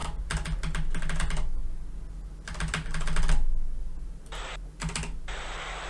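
Computer keyboard keys pressed in quick bursts of clicks, the arrow-key taps that skip a video player forward. About four seconds in, a steady hiss starts.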